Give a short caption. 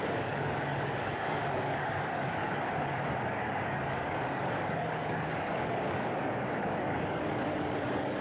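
A rolling highway freight train, lorries riding on low-floor rail wagons, passing with a steady rumble of wheels on the rails.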